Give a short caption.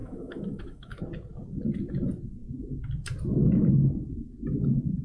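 Computer keyboard typing in irregular runs of keystrokes, over a steady low hum.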